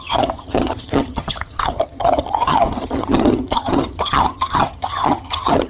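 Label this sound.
ice chewing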